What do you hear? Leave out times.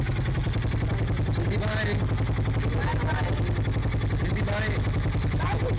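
Harley-Davidson X440's single-cylinder engine idling steadily close by, a loud even low drone, with people's voices over it.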